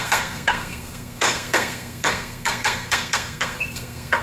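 Chalk writing on a blackboard: an irregular series of quick, sharp taps and clicks as letters and symbols are struck and stroked onto the board.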